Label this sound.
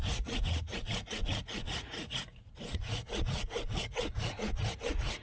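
hand saw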